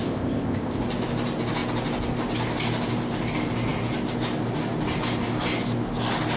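Paintbrush scrubbing oil paint onto canvas in short, scratchy strokes, repeated several times from about two seconds in, over a steady machine hum.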